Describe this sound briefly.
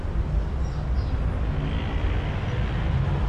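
Steady low rumble of city traffic, with a few faint ticks.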